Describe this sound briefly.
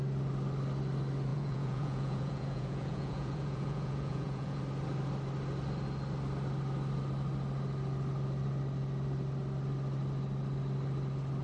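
Light helicopter's engine and rotors heard from inside the cabin in steady cruise: a loud, unbroken drone with a strong low hum and a few steady higher tones above it.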